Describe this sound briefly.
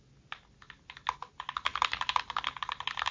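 Typing on a YMDK Wings hotswap mechanical keyboard with lubed Kailh Box Cream linear switches, PBT keycaps and a sorbothane-damped aluminum case.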